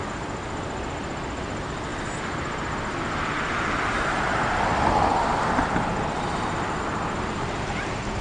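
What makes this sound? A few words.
ambient noise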